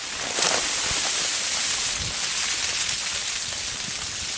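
Freezing rain falling steadily, a dense hiss and patter on ice-coated branches and frozen leaf litter, with a sharper crackle about half a second in.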